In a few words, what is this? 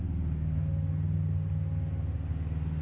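car engine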